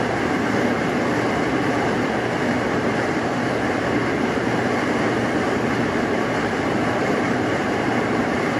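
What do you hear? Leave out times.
A steady, even rushing noise with no clear pitch or rhythm, like air moving from a fan or blower.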